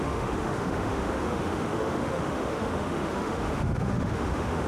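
Steady rushing roar of the Petrohué River's rapids and falls, with a brief low rumble about three and a half seconds in.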